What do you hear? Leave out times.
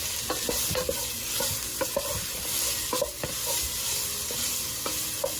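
Minced onion, garlic and shrimp sizzling in hot oil in a pot while a wooden spatula stirs them. The spatula makes irregular knocks and scrapes against the pan over the steady sizzle.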